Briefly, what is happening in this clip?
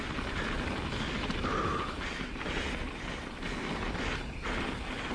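Pivot Firebird enduro mountain bike descending a dirt singletrack: tyres rolling over the ground under a continuous rushing noise, with the frame, chain and suspension rattling and knocking over bumps.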